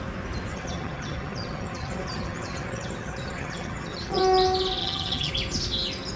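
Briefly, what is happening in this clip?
Small birds singing in quick, high chirps over steady outdoor background noise.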